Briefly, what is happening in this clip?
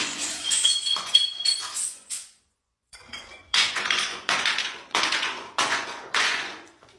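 Glass bottles tumbling down stone stairs: a rapid series of hard clinks and knocks as they hit step after step, some glass ringing, with shattering among them.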